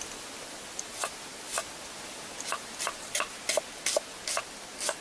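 Cleaver chopping on a round wooden cutting board: about a dozen sharp, unevenly spaced knocks, starting about a second in.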